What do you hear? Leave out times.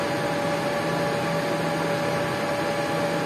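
Steady electrical hum of several fixed tones over a low hiss, unchanging throughout.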